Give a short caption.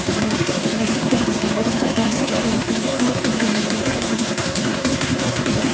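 Mini bike's small single-cylinder engine running steadily at idle.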